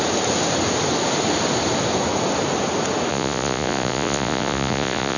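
Steady, even rushing noise with no distinct events in it.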